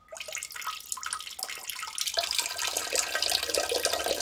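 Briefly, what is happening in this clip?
A urine stream trickling into a toilet bowl.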